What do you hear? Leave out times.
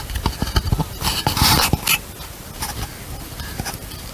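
Handling noise on a boat-mounted action camera: irregular clicks, knocks and crackling as it is jostled.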